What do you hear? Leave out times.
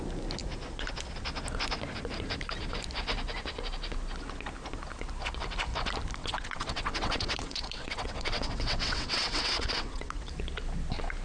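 A close-miked run of small, irregular clicks and crackles.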